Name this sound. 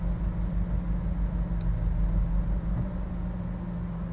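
car engine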